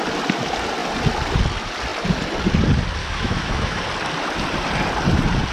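Shallow mountain stream rushing and splashing over rocks, a steady full-range wash of water, with uneven low rumbles underneath.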